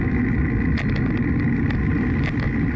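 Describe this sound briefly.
Steady rumble of wind on the microphone and tyre noise from a bicycle riding beside a busy road, with car traffic passing, a faint steady high whine and occasional small clicks and rattles.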